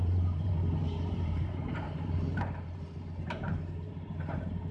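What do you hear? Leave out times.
Hitachi Zaxis 210 MF excavator's diesel engine running steadily under hydraulic load as the machine swings and digs in mud.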